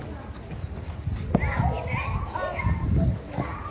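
A single sharp hit of a tennis racket striking a ball about one and a half seconds in, with children's voices around it.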